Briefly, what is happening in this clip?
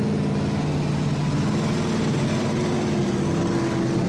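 Mud bog vehicle's engine revving hard, its pitch climbing and falling again and again.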